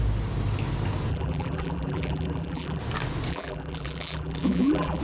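A handful of small sharp clicks and taps from fingers and tools handling small metal parts on a Kodak Retina IIIc camera's top plate while its exposure meter is being screwed back on, with a short squeak near the end.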